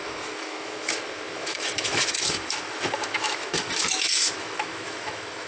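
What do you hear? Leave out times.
Partly disassembled Bluetooth speaker being handled: its hard plastic housing and metal frame give scattered clicks and knocks.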